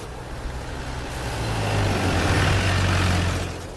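Jeep-style SUV's engine running with a steady low drone; a rush of noise swells about two seconds in and dies away near the end.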